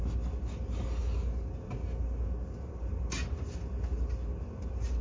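Bread knife sawing through a loaf of Italian sourdough on a wooden cutting board, with a sharp click a little past three seconds in as a slice is set down, over a steady low hum.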